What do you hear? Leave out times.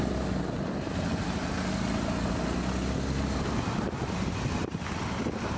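Motorcycle engines running at low speed, with wind rumbling on the microphone.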